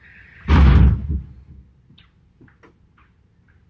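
A short squeak, then a single heavy thump about a second in, followed by a few faint clicks.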